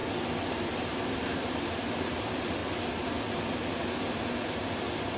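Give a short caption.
Blower door fan running steadily, holding the house depressurized for a single-point air-leakage reading at 50 pascals.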